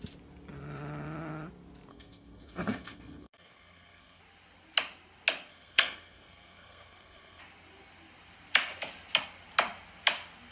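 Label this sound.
food bowl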